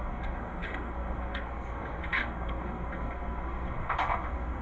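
Light clicks and small knocks of parts being handled during assembly of a Gold's Gym 400 Ri recumbent exercise bike. There are a few faint ones early and a louder brief clatter about four seconds in, over a steady low background hum.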